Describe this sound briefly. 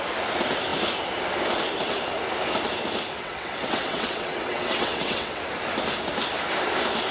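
Freight train's container wagons rolling past at close range: a steady rumble of steel wheels on the rails, with a continuous clickety-clack of wheels over the track.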